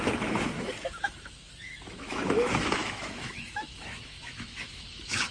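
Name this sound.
dog splashing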